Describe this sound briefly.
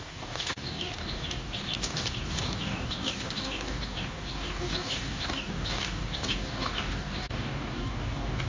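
A bird calling.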